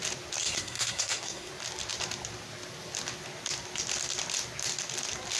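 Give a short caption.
Stickerless 3x3 speedcube turned at speed during a timed solve: bursts of rapid plastic clicking and clacking, with brief pauses between bursts.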